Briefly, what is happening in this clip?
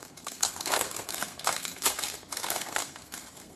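Shiny foil wrapper of a Topps Chrome baseball card pack being torn open and crinkled by hand, a dense run of crackles.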